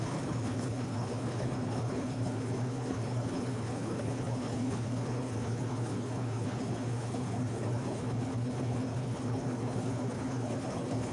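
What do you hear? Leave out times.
Powder coating booth's exhaust fan running with a steady drone, under the hiss of air from an electrostatic powder coating gun spraying powder.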